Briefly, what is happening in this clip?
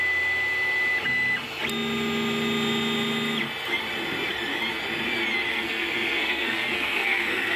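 Creality Ender 3 3D printer at work, its stepper motors whining in tones that rise and fall with each move of the print head over a steady fan hum.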